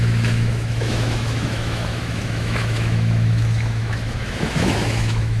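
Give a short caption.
Motorboat engine running at a steady low hum that swells and eases a little, with wind noise on the microphone.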